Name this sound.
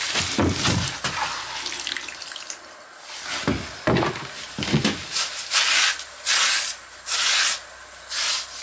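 brush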